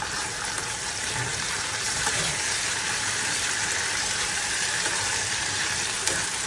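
Chopped onion and ginger-garlic paste sizzling in hot oil in a metal kadai, a steady frying hiss, while a metal spatula stirs through them with a few faint scrapes against the pan.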